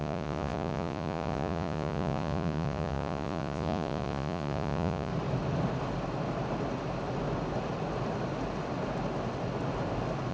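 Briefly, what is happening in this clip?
Automatic car wash heard from inside the car's cabin: water and foam spraying steadily onto the windshield and body in a rain-like hiss.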